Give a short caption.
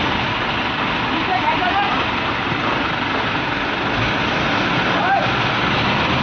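Diesel engines of two ACE hydra cranes running under load as they lift a transformer, louder in stretches, with workers' voices calling out now and then.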